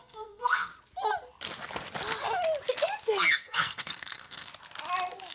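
A toddler squealing and babbling excitedly, with the crinkling of candy packaging and paper starting about one and a half seconds in.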